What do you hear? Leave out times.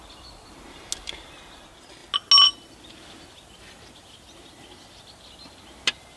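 Metal clinks and handling noises as the tractor's clutch parts and tools are worked by hand.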